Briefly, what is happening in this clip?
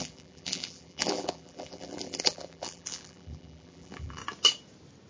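Clear plastic jar of tiny white beads being handled: a run of sharp plastic clicks and taps as the lid is worked off.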